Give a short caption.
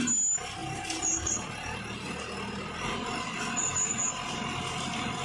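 Self-loading concrete mixer truck's diesel engine running while its loader arm lifts and lowers the bucket.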